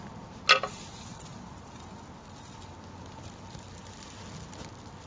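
A fire steel scraped twice with its striker, about a second apart, showering sparks onto dry ornamental-grass seed heads. The tinder catches at once and burns with a steady hiss.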